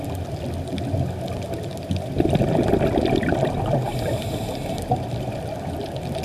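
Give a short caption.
Scuba diver breathing through a regulator, recorded underwater.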